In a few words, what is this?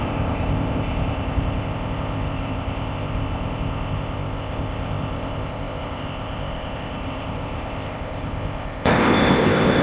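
crane engine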